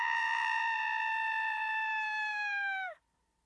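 A single long, high-pitched shriek held at almost one pitch for over three seconds, sagging slightly, then sliding down and cutting off near the end.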